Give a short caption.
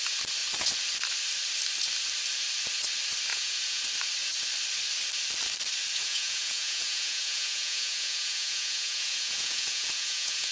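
Plastic Lego bricks being handled and pressed together: scattered light clicks, a dozen or so, over a steady high hiss.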